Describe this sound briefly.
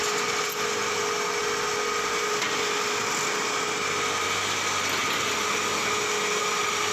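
Fireworks paper tube rolling machine running: a steady mechanical running noise from its motor and rollers, with a constant whine over it.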